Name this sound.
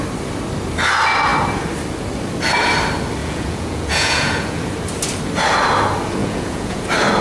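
breathing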